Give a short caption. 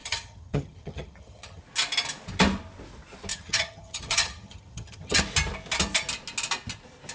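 Scattered knocks, clicks and scraping as a person climbs a ladder up through an attic hatch and shifts about on the wooden attic boards.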